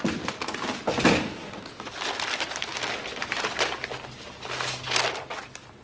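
Paper rustling and crinkling, with a few light knocks, as a folded sheet is handled on a desk. The loudest rustle comes about a second in and another near the five-second mark.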